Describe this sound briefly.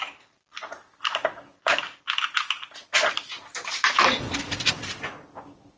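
Hands handling a plastic power supply brick against the cutting machine's frame.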